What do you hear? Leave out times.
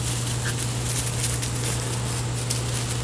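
Six-week-old German Shorthaired Pointer puppies wrestling on straw.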